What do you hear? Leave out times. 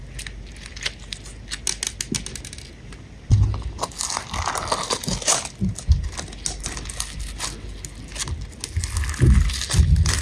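Hands squeezing and kneading sticky slime packed with small foam beads: a steady run of crackling, popping and crunching as the slime is pulled apart and pressed together, with a few louder, lower squishes.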